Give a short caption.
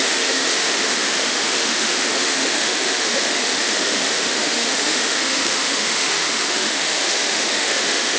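Rain falling, a steady even hiss that does not change.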